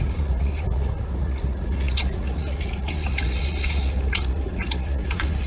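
Close-up chewing of a soft, cheesy quesadilla: wet mouth sounds with scattered small clicks, over a steady low hum.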